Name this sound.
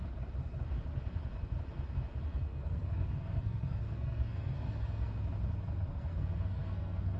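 ATV engine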